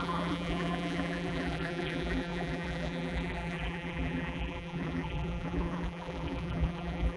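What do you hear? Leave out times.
An engine running steadily at a constant speed, its hum holding one even pitch throughout.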